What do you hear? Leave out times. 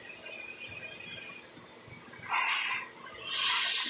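Vacuum cleaner suction: a loud rush of air through the hose with a steady tone underneath.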